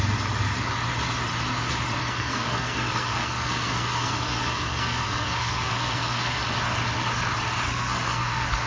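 A steady low hum under an even hiss, with no distinct knocks, crunches or rhythm.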